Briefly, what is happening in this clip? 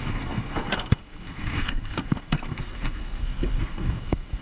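Wind rumbling on the microphone, with a string of sharp knocks and clicks from movement and gear handling in a metal fishing boat.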